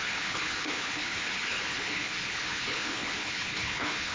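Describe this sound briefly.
Potatoes and green beans frying with a steady sizzle in a steel kadai.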